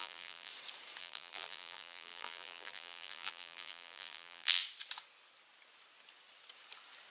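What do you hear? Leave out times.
Dry twigs and sticks snapping and crackling with rustling debris as a small wood fire is fed and stoked, in irregular sharp cracks.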